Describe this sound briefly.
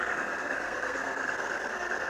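Spirit box sweeping through radio stations.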